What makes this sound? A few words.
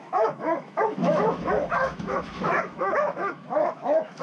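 dog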